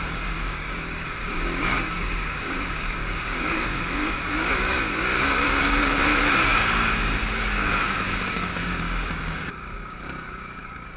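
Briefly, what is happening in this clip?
Honda TRX450R quad's single-cylinder four-stroke engine running as it is ridden, its pitch rising and falling with the throttle.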